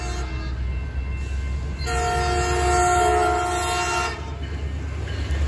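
Metrolink commuter train's diesel locomotive sounding its multi-tone horn for the grade crossing: a short blast, a long blast of about two seconds, and another starting near the end. Under it the locomotive's engine rumbles, loudest near the end as it passes close by.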